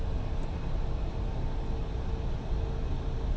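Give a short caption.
Steady in-cab drone of a Freightliner Cascadia semi-truck cruising at about 65 mph in 12th gear on its automated transmission: engine and road rumble with a faint steady hum over it.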